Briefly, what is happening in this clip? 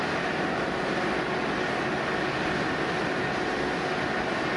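Steady drone of fire engines running, an even mechanical noise with a faint high whine held through it.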